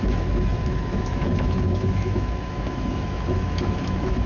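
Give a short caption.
Amtrak Amfleet I passenger car heard from inside while rolling.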